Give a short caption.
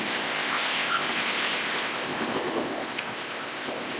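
Small sea waves washing in over the shallows at the shoreline, with wind buffeting the microphone.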